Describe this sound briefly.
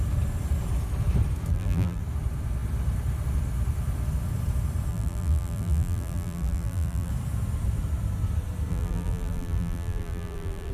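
Scania DC9 9-litre inline-six diesel of a Scania N94UD double-decker bus pulling hard, heard from inside the bus.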